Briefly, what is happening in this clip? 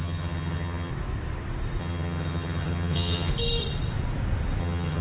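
Street traffic rumbling steadily as motorbikes and cars pass, with short vehicle horn toots.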